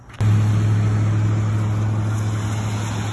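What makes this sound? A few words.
engine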